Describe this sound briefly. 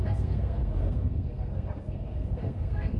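Small passenger boat's engine running, a steady low rumble, with indistinct voices over it.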